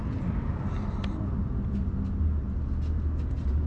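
Low steady rumble of road traffic, with an engine hum that grows stronger about halfway through, and a few faint clicks.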